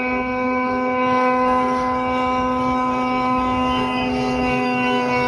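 Two-stroke snowmobile engine held at steady high revs as the sled skims across open water, one unwavering high-pitched engine tone.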